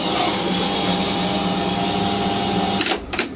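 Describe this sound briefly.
Machinery in a hydraulic elevator's machine room.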